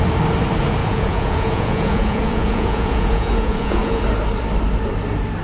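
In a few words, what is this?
vehicle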